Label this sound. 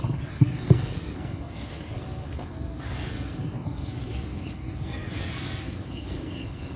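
ambience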